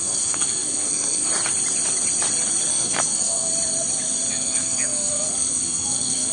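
Steady high-pitched drone of an insect chorus, with a single sharp click about three seconds in and a faint wavering call about halfway through.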